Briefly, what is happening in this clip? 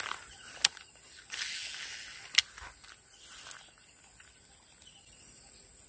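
Footsteps through wet grass and swamp vegetation, with a few sharp clicks.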